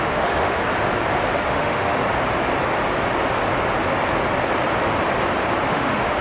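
Steady cabin noise of a Boeing 747-8i airliner in flight: an even rushing hiss over a low rumble, unchanging throughout.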